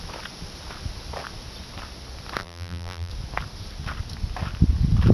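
Footsteps of a person walking on a dirt path, about two steps a second. A louder low rumble comes in near the end.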